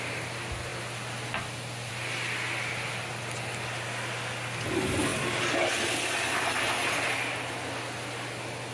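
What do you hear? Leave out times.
Toilet flushing.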